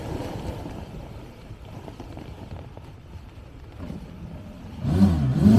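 Small folding quadcopter drone's motors starting up about four and a half seconds in, then spinning up with a whine that rises in pitch and grows loud. Before that there is only a low steady rushing noise.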